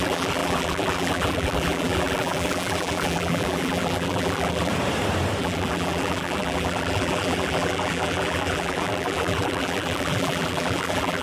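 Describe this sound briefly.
Ocean waves washing in.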